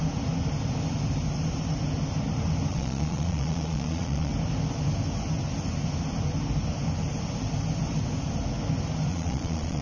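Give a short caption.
Compressed-air spray gun hissing steadily as it lays clear coat on a car panel, over a steady low hum.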